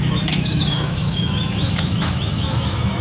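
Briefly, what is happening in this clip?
Small birds chirping over and over in short high notes above a steady low hum, with a couple of faint clicks.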